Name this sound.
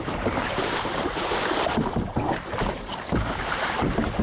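kayak paddle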